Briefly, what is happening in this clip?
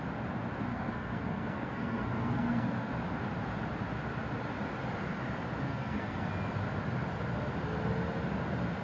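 Steady road traffic noise, a continuous low rumble and hiss.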